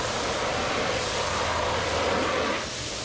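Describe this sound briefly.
Garden hose with a spray nozzle filling a plastic kiddie pool.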